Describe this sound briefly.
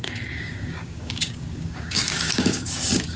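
Paper being handled, with rustling and scraping and a series of small clicks and taps.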